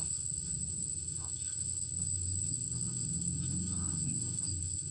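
A steady high-pitched whine without a break, over a low, uneven rumble.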